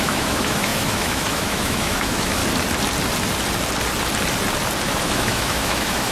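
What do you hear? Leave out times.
Thunderstorm: steady rain hiss throughout.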